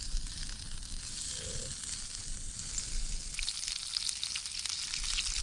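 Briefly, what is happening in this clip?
Whole trout frying in a cast-iron skillet over a campfire: a steady sizzle.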